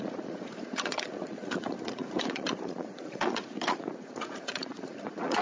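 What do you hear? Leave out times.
Split firewood being tossed by hand into a pickup truck bed.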